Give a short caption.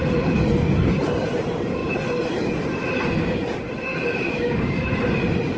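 A freight train's wagons rolling past at close range, their wheels squealing with several steady high-pitched tones over the rumble and clickety-clack of the wheels on the rails. The squeal is what marks it as a freight train.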